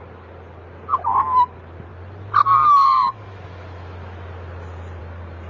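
Australian magpie giving two short calls about a second and a half apart. The second call is louder and longer, with a slightly falling pitch.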